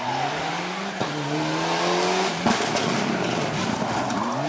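Mitsubishi Lancer Evolution rally car's turbocharged four-cylinder engine at full stage pace through a corner. The pitch drops as it comes in, then climbs in steps through the gear changes, with a sharp crack about two and a half seconds in and a constant hiss of tyre and gravel noise.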